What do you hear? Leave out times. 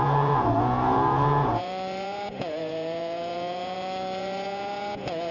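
V12 supercar engine at full throttle, accelerating hard from a launch-control standing start.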